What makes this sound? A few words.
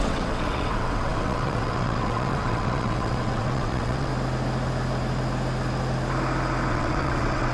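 tractor engine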